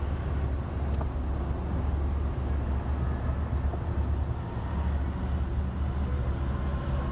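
Steady low rumble of road traffic mixed with a Metrolink commuter train passing on an elevated track.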